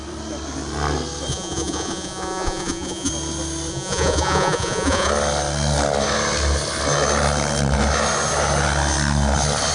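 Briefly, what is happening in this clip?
Radio-controlled model helicopter flying, its rotor and motor making a steady drone that grows louder as it comes down low over the field.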